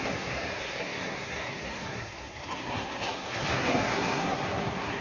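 Black Sea surf washing onto the beach as a steady rush, easing off and then swelling again a little after the middle.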